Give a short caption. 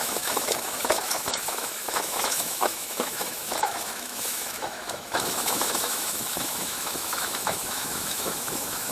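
Mountain bike rattling over a rough dirt singletrack: a steady rush of tyre and bike noise broken by frequent sharp knocks and clatters as it rides over bumps.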